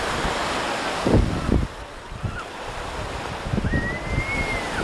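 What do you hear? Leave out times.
Small waves washing onto a sandy shore, with wind buffeting the microphone in gusts.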